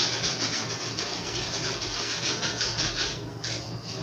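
Kitchen knife sawing through a foam mattress in quick back-and-forth strokes: a rhythmic rasping at about five strokes a second that stops shortly before the end.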